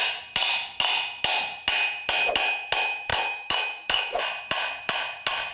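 Ball-peen hammer striking the end of a Scout II blower motor's shaft in a steady series of blows, about two a second, to knock off a steel blower cage that has stuck on the shaft. Each blow leaves a high metallic ring that hangs on between strikes.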